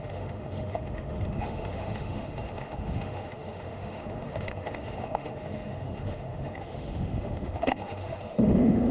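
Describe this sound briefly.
Steady engine and wind noise from the moving motor vehicle carrying the camera.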